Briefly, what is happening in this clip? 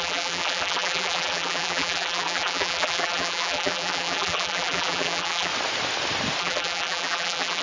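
Heavy rain pouring down steadily: an even, dense hiss of a downpour.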